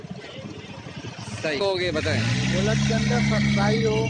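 Voices talking over street noise. From about halfway, a steady low vehicle engine hum, as of an engine idling close by, runs under the speech.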